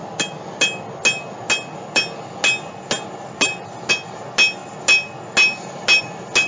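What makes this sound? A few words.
hammer on anvil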